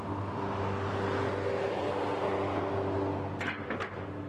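Riding noise from a Polytron Fox R electric scooter moving slowly: a steady low hum under wind and road noise, with a few short clicks near the end.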